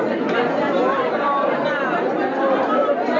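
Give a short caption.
Many voices talking at once in a large, echoing hall: loud, steady crowd chatter with no single voice standing out for long.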